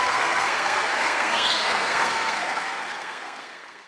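Audience applause, with a brief rising whistle about a second in, fading out over the last second or so.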